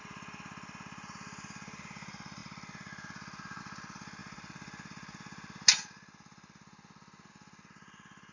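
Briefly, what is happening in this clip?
Log splitter's small engine running steadily.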